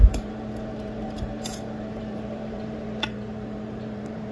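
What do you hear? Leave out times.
Steady mechanical hum of a running motor or fan.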